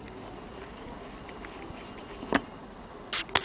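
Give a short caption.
Antique Willcox & Gibbs hand-crank sewing machine being handled and turned by its crank: scattered metallic clicks and short rattles from the mechanism.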